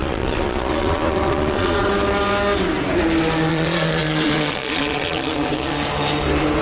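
Racing car engine running on the circuit, its pitch climbing for a few seconds, dropping about two and a half seconds in, then holding fairly steady.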